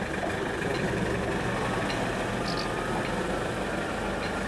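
A motor vehicle's engine running steadily close by, a constant low rumble.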